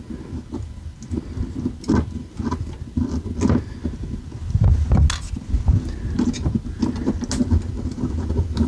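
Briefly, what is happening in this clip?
Small clicks, ticks and rustles of fingers twisting a wire nut off ceiling wires to free an RV light fixture, over a faint steady hum.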